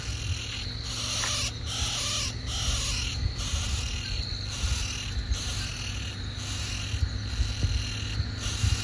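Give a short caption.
Night insect chorus.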